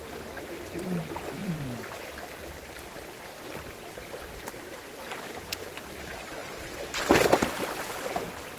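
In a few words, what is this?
river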